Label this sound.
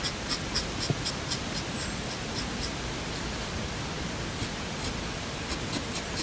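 pencil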